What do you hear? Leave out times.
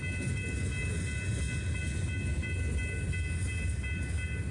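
Loaded freight gondola cars rolling past, a steady rumble of wheels on rail.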